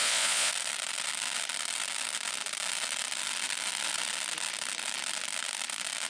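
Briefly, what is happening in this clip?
Fireworks crackling: a dense, continuous rattle of many small rapid pops, mostly high-pitched with little low boom, holding steady throughout.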